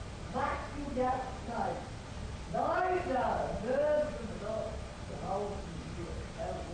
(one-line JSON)
{"title": "Höchstadt, Deutschland - talk during the small hours", "date": "2013-07-19 03:15:00", "description": "the softness of the recording may not represent the original dynamics of the woman speaking very loudly with nonexistent people during the night, as I could hear her, as I was teaching at the geriatric home in Höchstadt then. She had incredible things to tell, & everybody was made to listen.", "latitude": "49.70", "longitude": "10.80", "altitude": "270", "timezone": "Europe/Berlin"}